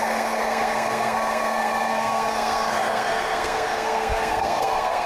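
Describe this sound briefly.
Handheld hair dryer running steadily, blowing wet acrylic pour paint across a canvas.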